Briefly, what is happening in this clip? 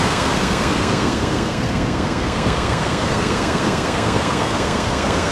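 Waterfall rushing steadily: a loud, even wash of falling water with no break.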